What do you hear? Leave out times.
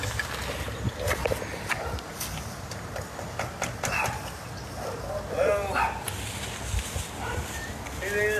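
Footsteps on concrete and the low rumble of a handheld phone being carried while walking.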